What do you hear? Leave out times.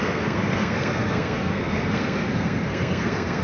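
Steady rumble of a train in motion, wheels running on the rails, heard from aboard a moving train.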